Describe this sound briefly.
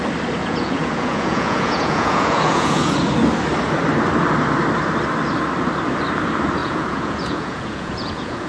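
Narrow-gauge Ffestiniog Railway steam train passing at a distance, the locomotive working with steam exhaust and the carriages running on the rails.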